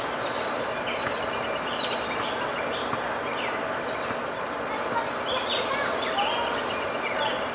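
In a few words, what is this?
outdoor ambience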